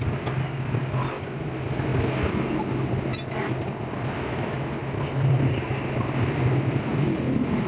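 A steady engine-like mechanical hum, with a few light metal clinks of tools being handled around the scooter's front end.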